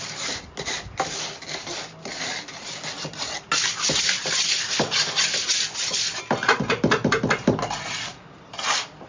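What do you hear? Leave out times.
Steel trowel scraping and scooping wet cement and knocking against a metal pan and tile mould: many sharp metallic clinks and knocks, with longer spells of harsh scraping.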